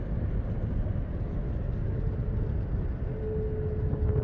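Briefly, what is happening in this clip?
Engine and road noise inside a moving vehicle's cabin: a steady low rumble.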